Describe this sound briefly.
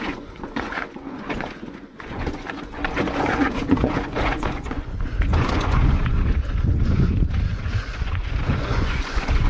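Mountain bike descending a rocky trail: tyres crunching and clattering over loose rock and the bike rattling.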